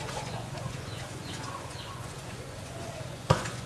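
Knife scoring hot dog sausages over a wooden chopping board: mostly quiet under a low steady hum, with one sharp knock of the knife on the board about three seconds in.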